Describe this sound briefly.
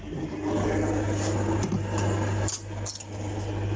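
Dishes clinking and knocking.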